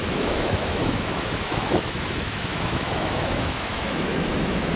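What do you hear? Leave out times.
Mountain waterfall rushing: a loud, steady roar of falling water.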